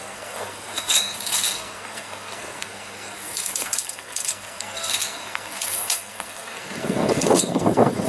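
Galvanized steel sheep hurdle panels clinking and rattling as they are handled and fitted together, in several short bursts of metal clanks; from about six and a half seconds in, a louder, denser rattle.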